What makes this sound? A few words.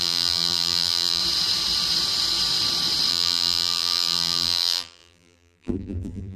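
drill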